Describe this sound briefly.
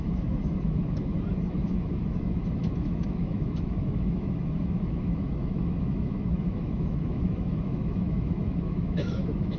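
Steady low cabin rumble of an Airbus A321 taxiing, its engines running at idle, heard from a seat over the wing.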